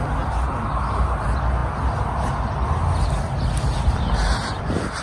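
Tractor engine idling steadily nearby, a low even hum that fades away about four and a half seconds in.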